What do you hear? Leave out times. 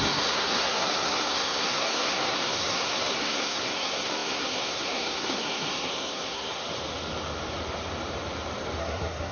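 Water rushing through a concrete sluice channel.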